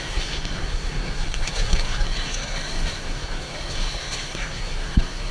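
Flowing creek water with wind rumbling on the microphone, and a hooked fish splashing at the surface around the start and again about one and a half seconds in.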